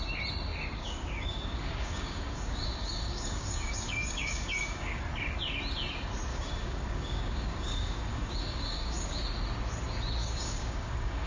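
Small birds chirping in quick runs of short, downward-sliding high notes, busiest in the first half and fainter later, over a steady low background rumble.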